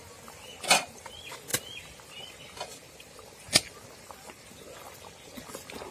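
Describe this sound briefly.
Steel spatula stirring a large aluminium pot of simmering lemon-juice mixture for lemon rice, with scraping and bubbling. A few sharp knocks of metal on the pot stand out.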